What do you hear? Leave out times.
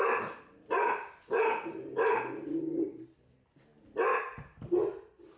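Large Cane Corso dogs barking: deep barks in quick runs, one after another.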